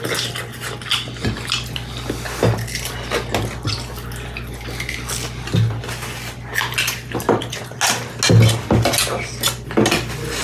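Close-up eating sounds: chewing and crunching, with scattered sharp clicks and taps of fingers and a spoon against plates and bowls, louder and busier in the last few seconds.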